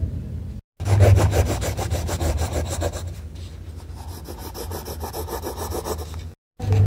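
Pencil scribbling on a paper workbook page: faint, rapid back-and-forth strokes that thin out about halfway through. The sound drops out completely for a moment twice.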